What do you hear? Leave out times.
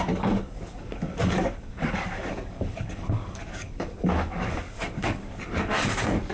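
Cardboard box flaps being pulled open and the packing inside handled: a series of short scrapes, rustles and knocks.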